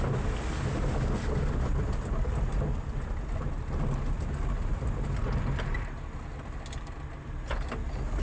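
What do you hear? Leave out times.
Car driving slowly over a rough, rocky dirt road, heard from inside the cabin: a steady low rumble of engine and tyres, with scattered knocks and clicks as the car jolts over the bumps.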